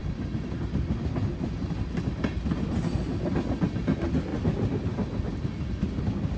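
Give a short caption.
Freight train of tank cars rolling past close by.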